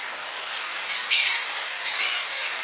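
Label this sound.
rain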